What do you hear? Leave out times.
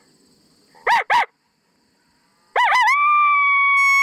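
Two coyote lone howls blown on an MFK 2-Reed Pup Howler diaphragm call.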